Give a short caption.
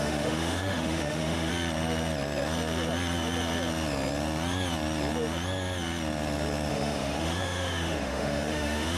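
Small air-cooled two-stroke mini tiller engine running under load as its tines churn soil frozen beneath the surface, its speed rising and falling continually as the blades dig in and free up.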